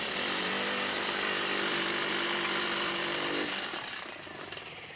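A steady mechanical whirr with a low hum, like a small motorised tool running, that dies away about four seconds in.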